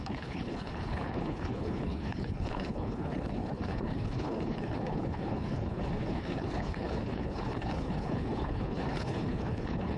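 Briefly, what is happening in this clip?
Wind buffeting a GoPro's microphone on a fast mountain-bike descent, with the bike rattling and knocking over a rough dirt trail.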